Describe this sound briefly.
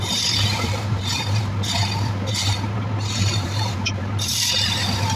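Wooden spoon blank spinning on a motor-driven woodturning lathe, a hand tool scraping against the turning wood in repeated short strokes over the steady hum of the electric motor.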